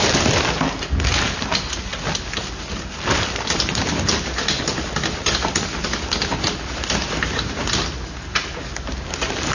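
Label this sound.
plastic bag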